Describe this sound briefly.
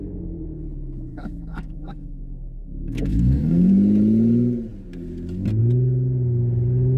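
Jeep Wrangler JKU's V6 engine revving up and down in several swells as it pulls through deep mud ruts, with a few short knocks.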